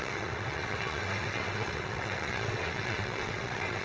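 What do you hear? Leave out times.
A train passing on a railway line: a steady noise of wheels on rails that holds at an even level throughout.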